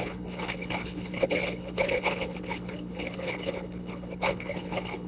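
Plastic and foil kit bags crinkling and rustling as they are handled, in many short, irregular crackles.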